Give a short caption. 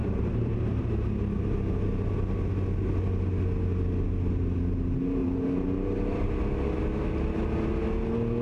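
A kei car's 660 cc engine and its aftermarket rear-piece muffler, heard from inside the cabin while driving. The engine note holds steady.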